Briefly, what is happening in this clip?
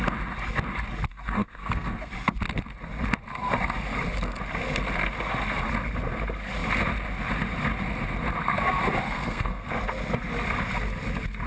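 The tidal bore's whitewater rushes and churns without a break, heard loud and close from a GoPro beside the breaking wave face. A heavy low rumble of wind buffets the microphone.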